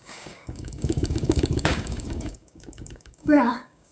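A rapid run of light clicks or taps for about two seconds, starting just under a second in, followed by a brief bit of a child's voice near the end.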